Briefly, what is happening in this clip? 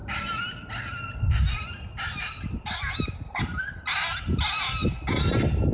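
Predator call playing animal distress cries for calling coyotes.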